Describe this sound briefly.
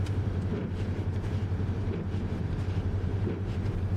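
Car engine and tyre noise heard from inside the cabin while driving on a snow-covered road: a steady low drone that steps up and down a little in pitch as engine speed changes, with a few faint clicks.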